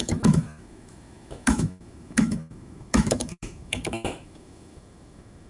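Computer keyboard keys clicking in five short bursts of typing, spread over about four seconds.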